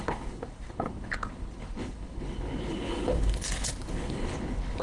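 A utensil scooping thin, soupy mince-and-pumpkin filling out of a kitchen machine's mixing bowl, with soft wet sounds and a few light clinks against the bowl.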